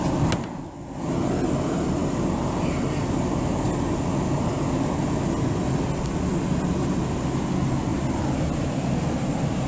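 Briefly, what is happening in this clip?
Car driving on a gravel road, heard from inside the cabin: a steady drone of engine and tyres whose pitch rises and falls slowly as the speed changes.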